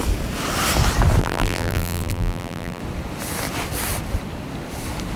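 Wind buffeting the microphone: an irregular rushing and low rumble, strongest about a second in.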